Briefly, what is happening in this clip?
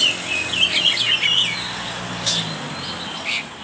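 Oriental magpie-robin singing: a run of rapid, chattering whistled phrases with short pauses between them, over a steady low background rumble.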